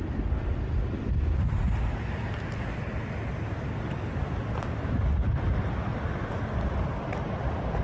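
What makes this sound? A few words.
wind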